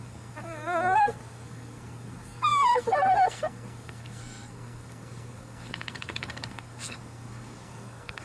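Shih Tzu–Chihuahua puppy whining while having its ear scratched: a wavering cry that rises in pitch about a second in, a louder wavering cry that falls in pitch around three seconds, then softer rapid fluttering sounds around six seconds and again near the end.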